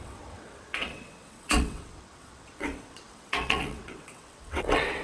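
About five faint clicks and taps, roughly one a second, of small metal parts being handled as an M6 nut is fitted over the washer and spring of a HiteRite seat-post dropper.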